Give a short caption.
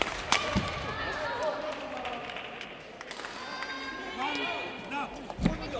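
Badminton rally on an indoor court: players' shoes squeaking on the court floor, sharp racket strikes on the shuttlecock, and low thuds of feet landing.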